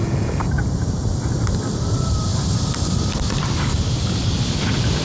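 Insects chirping steadily in summer grass, a high chorus that pulses a few times a second, over a low steady rumble. A few sharp clicks fall in the middle.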